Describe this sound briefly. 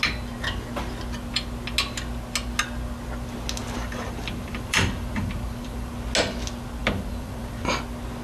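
Irregular metallic clicks and clinks of needle-nose pliers and the shoe hold-down spring and retainer cup on a 1965 Volkswagen Bus rear drum brake, as the cup is pressed down and twisted onto its pin.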